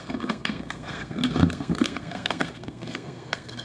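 Plastic packaging crinkling and small plastic items clicking and knocking as they are handled, in a run of irregular, sharp crackles.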